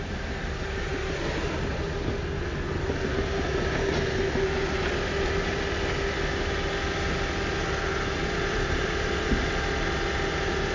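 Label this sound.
crawler tractor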